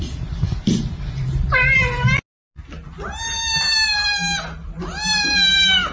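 Kittens meowing: a short mew about two seconds in, then two long, drawn-out meows from a fluffy kitten, each more than a second long.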